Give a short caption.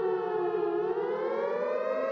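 Warning siren sounding a steady wail in several tones.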